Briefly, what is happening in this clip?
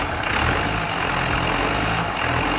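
Land Rover Td5 2.5-litre five-cylinder turbodiesel running at idle.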